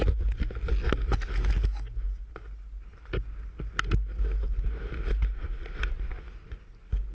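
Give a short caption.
Wind buffeting an action camera's microphone.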